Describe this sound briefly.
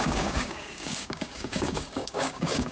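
A cardboard box being opened by hand, its packing material crinkling and tearing, with irregular scrapes and knocks throughout.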